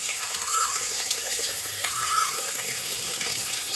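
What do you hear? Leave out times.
Water from a miniature belt-driven toy water pump pouring in a steady stream and splashing into a small pool, over a steady low hum.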